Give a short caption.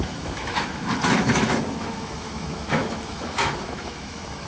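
Heavy construction machinery at work.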